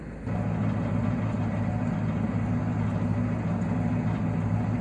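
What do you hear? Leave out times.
Narrowboat's diesel engine running steadily.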